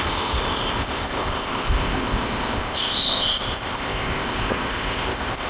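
A songbird singing four short, high phrases of quick repeated notes, some falling in pitch. Beneath them runs the steady low rustle of footsteps on a path of dry fallen leaves.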